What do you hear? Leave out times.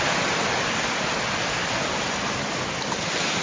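Ocean surf breaking and washing up a shallow sandy shore.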